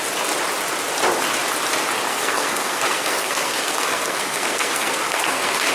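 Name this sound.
rain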